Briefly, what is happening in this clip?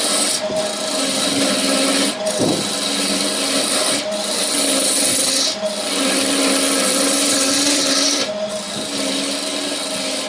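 Hand-held turning tool cutting a spinning glued-up wood vessel on a lathe.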